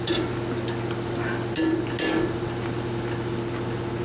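Zeppole dough frying in vegetable oil heated to about 370°F, a steady sizzle over a low hum. A wire spider skimmer turning them clicks sharply against the enamelled pot three times.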